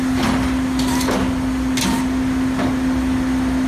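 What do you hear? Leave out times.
Hurdle sawmill's circular head saw running with a steady hum and cutting through a beech log.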